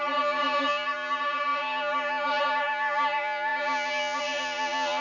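WDM-7 diesel locomotive's air horn sounding one long steady blast as the train pulls away from the station. A rushing noise rises briefly about four seconds in.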